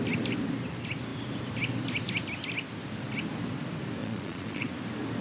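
Eurasian nuthatches giving a series of short, sharp alarm calls, irregularly spaced and bunching up around the middle, at a woodpecker near their nest hole. Underneath is a steady low background noise.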